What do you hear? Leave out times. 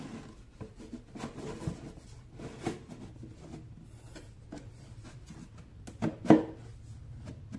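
Hollow PVC pipe handled on a tabletop.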